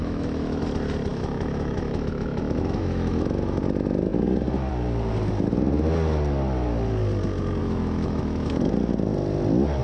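Off-road dirt bike engine running at low speed, with repeated throttle blips that make its pitch rise and fall several times, the strongest in the middle and near the end.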